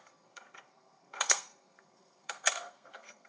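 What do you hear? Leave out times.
Plasma-cut steel plates and braces clinking and knocking against each other and a steel workbench as they are stood up and fitted together by hand. Irregular sharp clanks with pauses between.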